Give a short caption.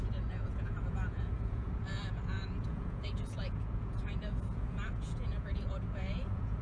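Steady low rumble of a car being driven, heard from inside the cabin: engine and road noise, with people's voices over it.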